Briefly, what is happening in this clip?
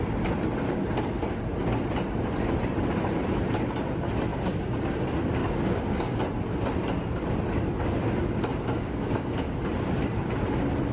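New York City subway train running past.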